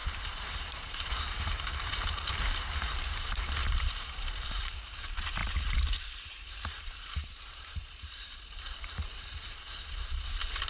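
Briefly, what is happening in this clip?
Mountain bike descending a rough, rocky trail, heard from a camera mounted on the rider: tyres rattling over stones, with frequent sharp knocks and clatter from the bike, under a steady low rumble.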